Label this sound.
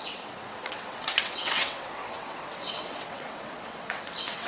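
dog claws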